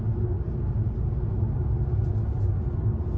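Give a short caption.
Steady low rumble of a car driving on a highway, heard from inside the cabin: road and engine noise.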